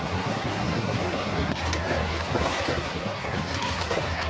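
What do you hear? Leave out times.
Shallow creek water running steadily over gravel.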